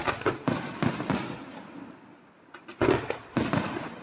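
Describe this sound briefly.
Aerial firework shells bursting in volleys.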